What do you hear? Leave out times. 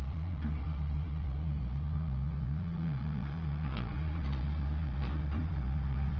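Caterpillar 320 hydraulic excavator's diesel engine running under load while digging, its note rising and falling a little as the hydraulics work.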